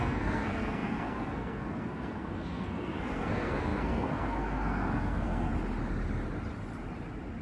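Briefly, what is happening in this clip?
Cars passing on a street.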